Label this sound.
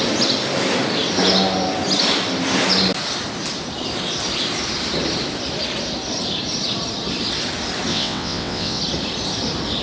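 birds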